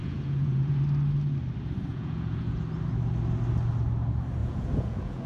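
A vehicle engine running steadily at low revs, its hum stepping down slightly in pitch about two seconds in.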